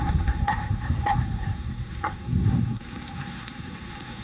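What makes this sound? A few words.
knife chopping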